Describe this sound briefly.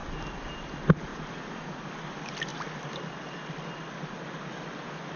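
Creek water flowing over a shallow stream bed, a steady rush.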